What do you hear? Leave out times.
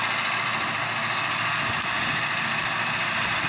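Massey Ferguson 6715S tractor's diesel engine running steadily under load as it pulls a four-furrow plough through the soil.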